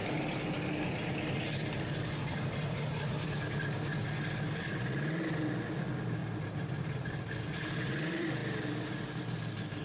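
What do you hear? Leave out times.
1968 Chevrolet Camaro SS V8 running through its dual exhaust, idling steadily.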